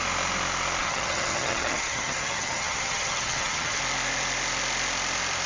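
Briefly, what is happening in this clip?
Electric jigsaw running and sawing through a wooden bar, with a steady high whine over the buzz of the blade.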